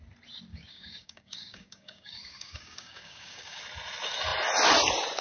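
Small electric RC truck running across asphalt and passing close by: motor and tyre noise swells to a loud peak about four and a half seconds in, then drops away quickly.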